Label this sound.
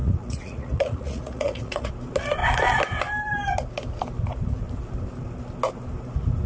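rooster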